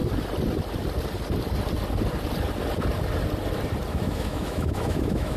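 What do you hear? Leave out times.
Wind buffeting the microphone aboard a sailboat under way, in uneven gusts.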